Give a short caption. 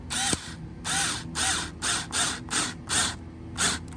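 Power drill driving a screw in short trigger pulses.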